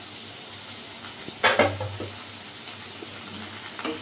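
Papaya pieces sizzling steadily in mustard oil in a nonstick kadai, uncovered after two minutes under the lid. A single loud clank of the pan lid comes about one and a half seconds in, and a spatula gives a few light knocks against the pan near the end.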